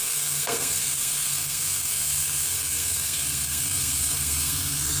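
Potato rolls deep-frying in hot ghee in a metal wok: a steady sizzle over a low steady hum, with one sharp click under a second in.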